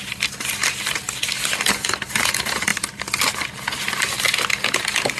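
Packaging being handled: crinkling and crackling wrapping with many quick, irregular small clicks and taps, as a heavy rock specimen is dug out of its wrapping.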